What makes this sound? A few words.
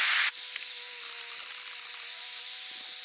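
propane torch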